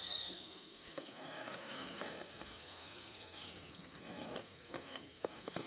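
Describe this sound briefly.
Steady, high-pitched chorus of rainforest insects drone without a break at two close pitches. A few faint, brief splashes or knocks sound underneath.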